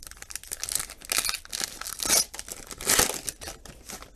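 Plastic-foil wrapper of a Panini Rookies & Stars football card pack being torn open and crinkled by hand, in several crackling spells, the loudest about three seconds in.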